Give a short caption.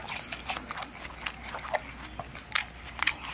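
A cat licking and nibbling at its own paw close to the microphone: a quick, irregular run of small wet clicks and smacks.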